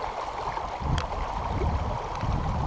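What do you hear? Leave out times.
Shallow river water rushing steadily over a pebble bed close by.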